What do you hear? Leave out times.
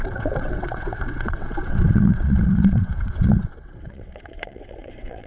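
Muffled rushing and gurgling of water heard through a camera held underwater in a current, with scattered small clicks and crackles.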